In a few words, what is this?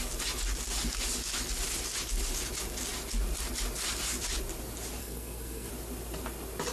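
hand tool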